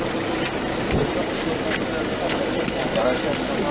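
Indistinct voices of several people talking, with a single thump about a second in.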